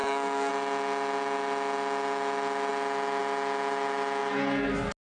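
Arena goal horn sounding one long, steady blast, cutting off suddenly about five seconds in.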